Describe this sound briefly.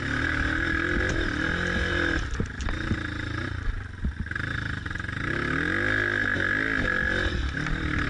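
Dirt bike engine heard from the rider's onboard camera, revving up and down again and again under load as it climbs a steep dirt slope, with occasional knocks.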